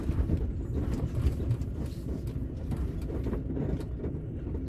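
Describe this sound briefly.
Truck engine droning steadily inside the cab as it crawls along a rough dirt road, with frequent sharp rattles and knocks from the bouncing cab.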